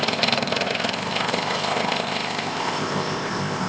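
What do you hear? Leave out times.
Tracked armoured vehicles rolling on asphalt: steady engine noise with the clatter of steel tracks.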